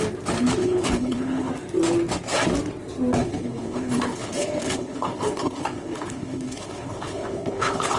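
Cardboard box packaging and a plastic bag being handled: irregular crackling and scraping as the cardboard insert and the bagged webcam are pulled out, loudest in a burst of crinkles about three seconds in.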